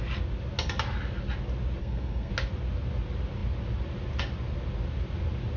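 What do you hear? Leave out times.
Metal ladle stirring chicken in coconut-milk sauce in a large stainless steel pot, with several sharp clinks and scrapes of the ladle against the pot. A steady low hum runs underneath.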